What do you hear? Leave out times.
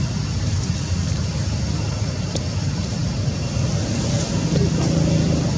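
Steady low rumble of background vehicle noise, with a few faint clicks.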